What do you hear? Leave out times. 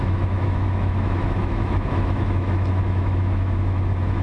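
Scania SBA 111 (Tgb 30) truck's six-cylinder Scania D11 diesel engine droning steadily while cruising, heard inside the cab.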